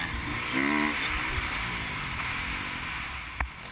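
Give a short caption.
Motocross dirt bike engine heard from a helmet-mounted camera, revving up and down repeatedly as the rider works through the track, with wind rushing over the microphone. Occasional sharp knocks from the bike over the rough track.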